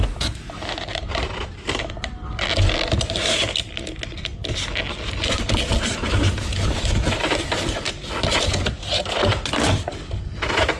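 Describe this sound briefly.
Plastic takeaway food tubs and a cardboard box being handled.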